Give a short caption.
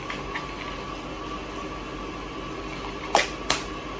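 A few sharp clicks of small medicine packaging being handled.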